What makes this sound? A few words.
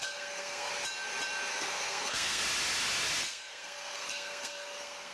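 steam locomotive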